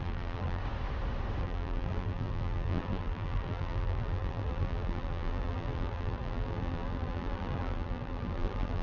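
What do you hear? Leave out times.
Honda CRF1100L Africa Twin's parallel-twin engine running while under way, under heavy wind rush on the microphone, at a steady level.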